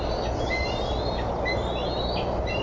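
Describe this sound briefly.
Rapid, high chittering bird calls that repeat and overlap throughout, over a steady rushing background noise and a low electrical hum.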